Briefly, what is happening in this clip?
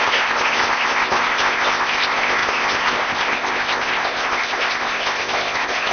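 A small seated audience applauding with steady clapping.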